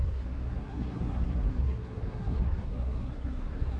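Low, steady rumble of a 60-foot Prestige motor yacht's diesel engines ticking over in gear, easing the boat sideways toward the dock.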